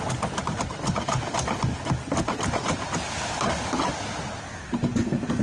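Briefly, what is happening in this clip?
Hand tools chipping at the fibreglass hull of a boat around a damaged patch.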